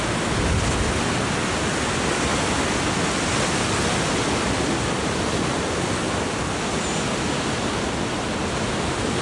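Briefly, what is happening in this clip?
Atlantic surf breaking and washing up a sandy beach: a steady rush of waves.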